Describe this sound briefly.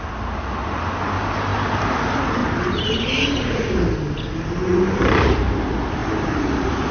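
Street traffic with car engines running, their pitch rising and falling.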